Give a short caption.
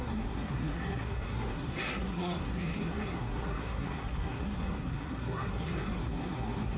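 Inside a moving car on a wet road: a steady low hum and tyre noise, with short bursts of voices now and then.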